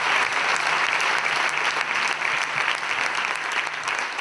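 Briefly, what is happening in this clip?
Audience applauding.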